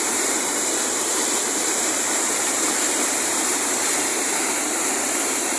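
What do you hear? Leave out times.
Waterfall cascade.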